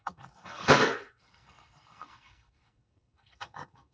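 Pencil drawing on a canvas panel, a faint scratchy rustle of graphite on the surface, with a short loud breath about a second in and a few small clicks near the end.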